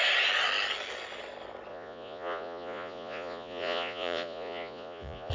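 Two Nano Biscotti V4 lightsaber sound boards playing through small speakers in Korbanth DM1 Darth Maul hilts. The second saber ignites with a sudden burst about a third of half a second in. Both then settle into a steady electric hum with swells as the hilts are moved, and a quick series of low pulses near the end.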